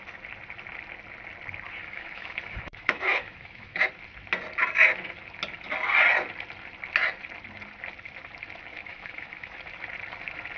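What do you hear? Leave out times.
Okra in a watery gravy simmering and sizzling steadily in a metal kadhai.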